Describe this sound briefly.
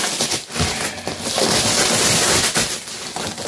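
Black plastic sheeting wrapped around a parcel being torn and crumpled by hand: irregular rips and crinkles that come and go.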